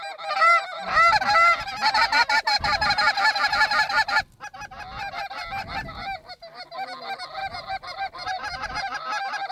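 A large flock of geese honking continuously, many calls overlapping, as they fly over and come down to land in the field. About halfway through the calling drops abruptly, then carries on a little quieter.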